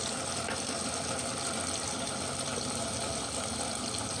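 Kitchen tap running steadily into a stainless-steel sink, with a single sharp click under a second in.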